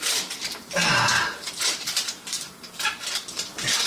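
Scattered clicks and rustles of power cords and plastic being handled and fastened, with one sharp click a moment in and a short low grunt about a second in.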